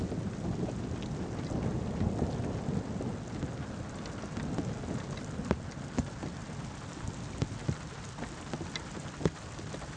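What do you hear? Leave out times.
Rain falling through a thunderstorm, with scattered sharp drops striking close to the microphone.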